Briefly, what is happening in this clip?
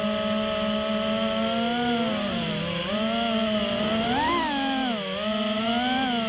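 FPV racing quadcopter's brushless motors spinning Ethix S3 propellers, heard from the onboard camera: a whine whose pitch rises and falls with the throttle.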